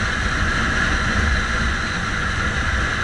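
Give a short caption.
Motorcycle under way: engine running with a steady low rumble, mixed with wind and road noise on the camera's microphone.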